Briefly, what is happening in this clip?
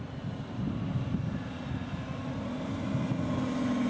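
Stadler RegioShuttle RS1 diesel railcar pulling into a station and stopping: its engine and wheels grow louder as it approaches, with a whine falling in pitch as it slows.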